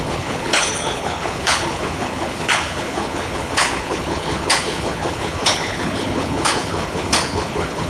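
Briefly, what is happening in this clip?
Steady noisy ambience of a cattle shed.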